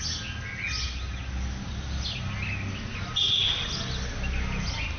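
Birds chirping in short, high calls, several sweeping downward, with one louder call about three and a half seconds in, over a low background rumble.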